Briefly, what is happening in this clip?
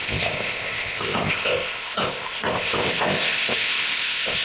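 Chicken breasts frying in oil and butter in a nonstick pan: a steady sizzle.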